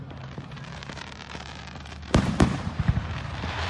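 Fireworks going off: two loud bangs a little over two seconds in, quickly followed by several smaller pops. Then a loud hiss of spraying sparks rises near the end.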